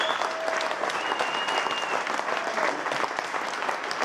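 Concert audience applauding steadily, with a couple of high held whistles over the clapping in the first two seconds.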